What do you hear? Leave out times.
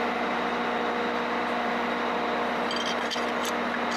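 Metal parts clinking and knocking now and then as a steel bracket is fitted by hand under an engine.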